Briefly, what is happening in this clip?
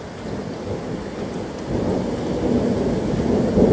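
Thunder rolling over steady rain.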